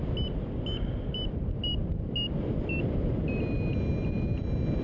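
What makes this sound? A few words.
variometer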